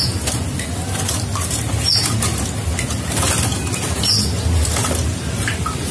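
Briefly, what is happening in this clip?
A young wild-caught common iora (cipoh) fluttering its wings in a small wooden cage while cups are set inside.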